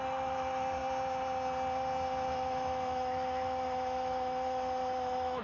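A Spanish-language football commentator's long, drawn-out "gol" cry, held on one steady pitch and dropping off near the end, with stadium crowd noise beneath.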